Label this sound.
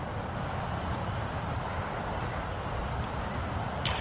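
fish splash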